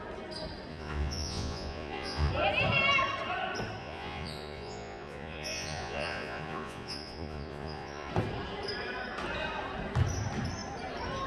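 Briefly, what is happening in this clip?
Indoor basketball game.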